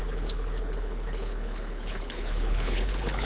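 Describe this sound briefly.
Safari minibus pulling away and driving, heard from inside the cabin.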